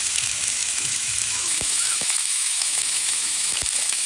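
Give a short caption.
Lamb chops sizzling on foil as they cook: a steady frying hiss with a few sharp pops of fat.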